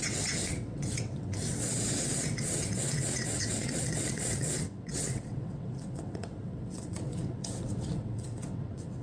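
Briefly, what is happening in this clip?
Aerosol circuit cleaner hissing from a spray can onto a laptop motherboard. It comes in bursts.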